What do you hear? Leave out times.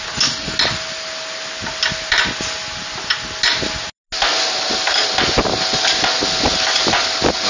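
Hand tools and bolts clicking and tapping on metal as a new rear shock absorber is fitted to a Johnny Pag Spyder cruiser.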